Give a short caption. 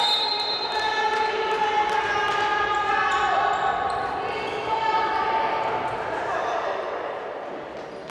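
A handball bouncing on a sports-hall floor amid continual shouting and calling voices, all echoing in a large gym.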